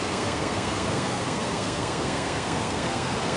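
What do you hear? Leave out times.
Jaldhaka river rushing through whitewater rapids: a loud, steady roar of churning water.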